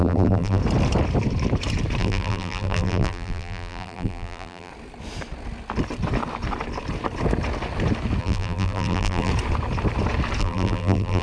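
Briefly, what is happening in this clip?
Giant Stance 29 2 mountain bike rattling and clattering over rocky trail, with strong wind buffeting on the camera microphone.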